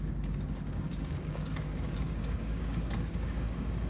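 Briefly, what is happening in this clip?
Car engine and road noise heard from inside the cabin.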